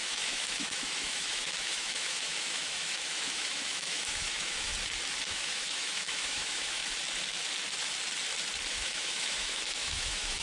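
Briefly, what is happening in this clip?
Steak strips, bell peppers and onions sizzling on a 22-inch Blackstone flat-top griddle: a steady, fine crackling hiss.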